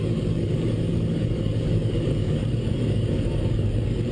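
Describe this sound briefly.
Steady rush of airflow over the canopy in the cockpit of a Schempp-Hirth Mini Nimbus sailplane in gliding flight. Under it runs a faint tone that slowly sinks and rises in pitch, the variometer's audio signalling sink and lift.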